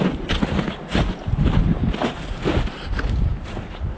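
Footsteps of a person walking over snowy, rutted dirt, about two steps a second, with a low rumble of wind on the microphone.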